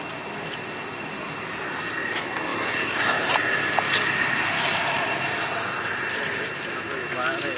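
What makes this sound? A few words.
traffic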